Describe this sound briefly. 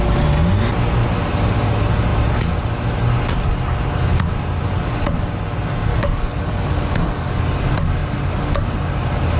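Engine running steadily.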